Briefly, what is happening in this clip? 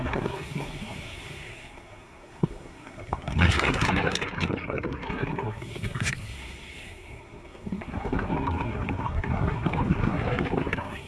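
Underwater scuba breathing heard through the camera housing.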